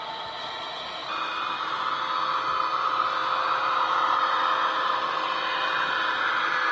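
Class 66 diesel engine sound from a Soundtraxx Econami sound decoder played through a model locomotive's small speaker, running steadily with a hissing, whirring tone. It steps up about a second in and grows louder as the locomotive approaches.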